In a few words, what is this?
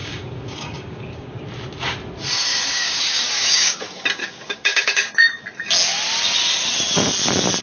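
angle grinder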